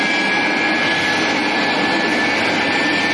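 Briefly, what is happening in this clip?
Boeing 747-400 freighter's jet engines running steadily, with a high whine rising slowly in pitch throughout.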